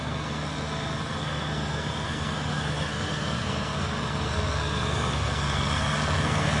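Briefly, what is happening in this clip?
Kubota M6040SU tractor's diesel engine running steadily under load as it drags a rotary tiller through a flooded paddy field, with water and mud churning.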